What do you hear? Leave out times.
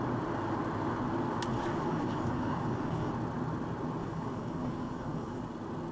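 Loud, steady vehicle engine and road noise.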